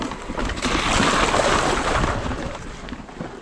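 Mountain bike riding through a shallow rocky creek crossing: a sharp knock as the front wheel hits, then about a second and a half of tyres splashing through the water, fading away as the bike rolls on.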